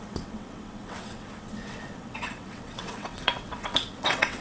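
Sharp metal clicks and clinks from a winch hook and its safety latch being handled and snapped: a few faint ticks, then a quick run of clicks over the last two and a half seconds, the loudest near the end.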